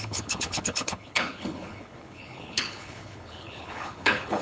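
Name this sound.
ratchet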